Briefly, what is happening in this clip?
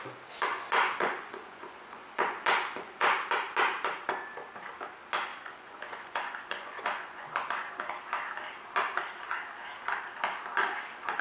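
Kitchen utensils clinking and knocking against a bowl or dish in many irregular sharp taps, some with a short ring.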